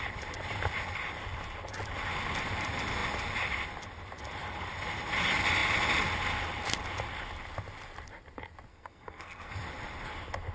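Snowboard sliding and turning through powder snow: a continuous hiss that swells and fades with each turn, loudest about five and a half seconds in, with wind rushing over the microphone. A few small clicks come near the end.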